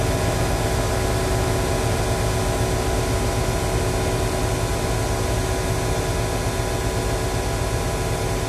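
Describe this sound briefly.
A steady, dense drone made of many held tones over a noisy hiss.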